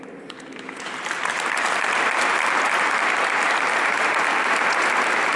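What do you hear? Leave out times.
A church congregation applauding.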